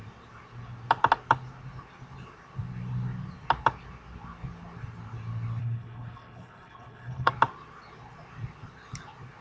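Computer mouse clicking, several clicks in quick pairs like double-clicks, over a low hum.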